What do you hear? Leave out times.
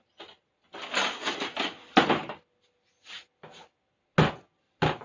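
Kitchen things being handled and set down, a rustling clatter.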